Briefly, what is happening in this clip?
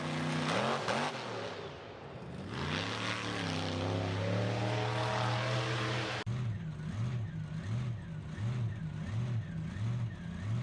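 A 1,500-horsepower mega truck engine revving hard, its pitch rising and falling again and again.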